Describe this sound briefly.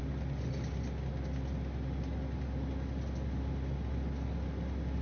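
MAN D2066 LOH07 six-cylinder turbodiesel of a Neoplan Starliner coach running steadily, heard from inside the coach as a continuous low drone.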